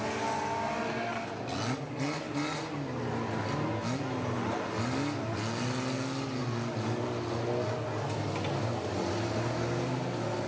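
Several fun car racing engines running and revving at once, their pitches rising and falling as the drivers accelerate and lift off, over a constant low engine drone.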